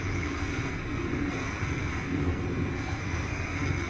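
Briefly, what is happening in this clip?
Motorcycle engine running steadily at cruising speed on a dirt road, with wind rushing past.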